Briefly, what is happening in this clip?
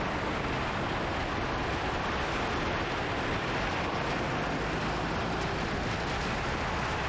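Go-kart racing at speed, heard from an onboard camera: steady heavy wind buffeting on the microphone over the kart engine's drone.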